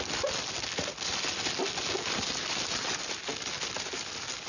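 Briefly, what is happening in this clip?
Clear plastic wrapping crinkling and crackling as hands crumple and pull it off a boxed tin, held close to the microphone as ASMR: a dense, continuous crackle of small clicks.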